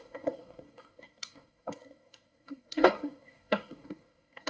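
Scattered light clicks and knocks of hands working a mains cable and plastic electrical fittings on a wooden board, with a few louder knocks from about three seconds in.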